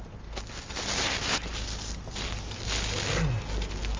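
Manual Kia truck's engine idling in neutral while stopped, a steady low hum. Over it are two bursts of rustling noise, about a second in and again near three seconds.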